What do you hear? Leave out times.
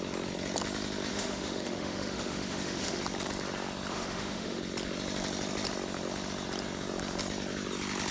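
Two-stroke chainsaw idling steadily.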